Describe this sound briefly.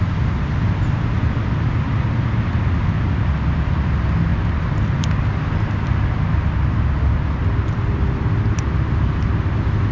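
Steady low rumble of a motor vehicle engine running, with a faint hum in it.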